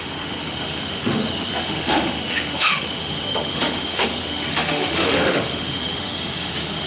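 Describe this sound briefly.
A utensil knocking and clinking against a metal pot as pasta is stirred in hot water, a scatter of light irregular taps, over a steady low hum and a thin, steady high-pitched whine.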